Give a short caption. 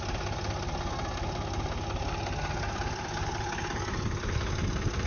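Three-cylinder diesel tractor engines running with a steady low rumble: a Mahindra 275 DI XP hauling a loaded trailer.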